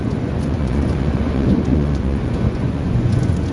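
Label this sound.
thunder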